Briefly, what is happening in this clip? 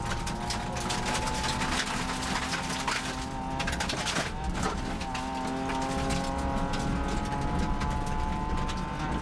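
Rally car engine heard from inside the cabin, held at high revs under hard acceleration.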